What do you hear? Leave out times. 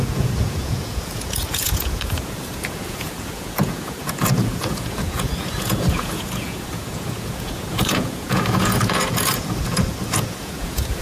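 A key being inserted into and turned in the lock of a 1953 DeSoto station wagon's chrome hatch-window handle: scattered metallic clicks and scrapes of key on lock.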